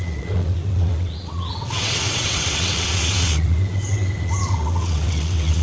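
Hand-pump pressure sprayer hissing as it sprays water onto soil, in two bursts of about a second and a half each, the second fainter. Birds chirp faintly in the background over a steady low hum.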